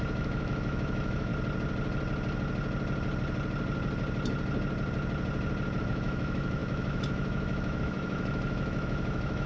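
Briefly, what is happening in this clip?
Hino truck's diesel engine idling steadily with a steady high whine above it, run to build brake air pressure while alcohol thaws ice in the air-brake lines.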